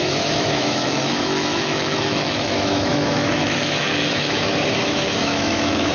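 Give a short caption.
Lifted mud-bogging truck's engine running hard and revving as it churns through a mud pit. Its pitch sags and climbs back several times as the revs rise and fall.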